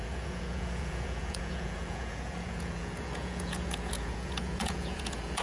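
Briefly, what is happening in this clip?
Steady low outdoor rumble.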